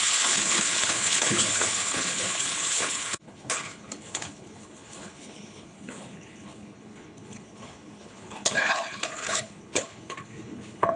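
Okra sizzling hard in a frying pan while a metal spatula stirs it, the hiss of water just added to the hot pan; it cuts off suddenly about two and a half seconds in. After that, a few scattered clinks and a short clatter of the pan and spatula against a ceramic plate as the okra is served.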